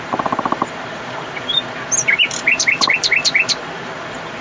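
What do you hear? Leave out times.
Common nightingale singing in separate phrases with short pauses.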